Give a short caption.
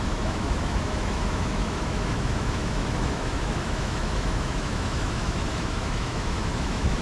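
Steady splashing of fountain jets falling into a shallow reflecting pool, an even rushing noise, with a low city rumble beneath.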